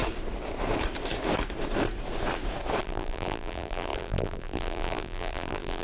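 Shaved ice being chewed: a quick, irregular run of crisp crunches as mouthfuls of ice break between the teeth.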